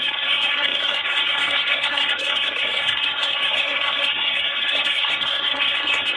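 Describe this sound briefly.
Tesla coil discharging with a loud, steady, harsh buzz at one pitch.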